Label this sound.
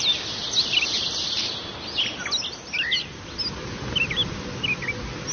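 catbird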